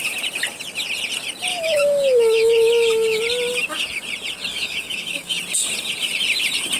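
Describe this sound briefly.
A flock of young chicks peeping continuously, many short high cheeps overlapping.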